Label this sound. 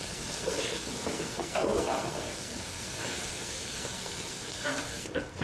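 frying food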